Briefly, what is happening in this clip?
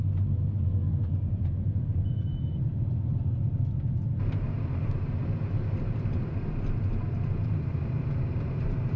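Case IH tractor engine running steadily under load while pulling a disk harrow.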